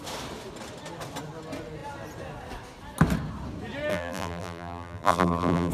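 A bowling ball hitting the pins with one loud crash about two and a half seconds in, followed near the end by a burst of shouting and cheering from the bowlers.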